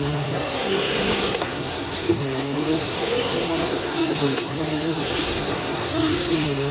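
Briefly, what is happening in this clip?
Bissell stick vacuum running on a thick rug with a steady high motor whine, its tone swaying up and down with each push and pull of the brush head.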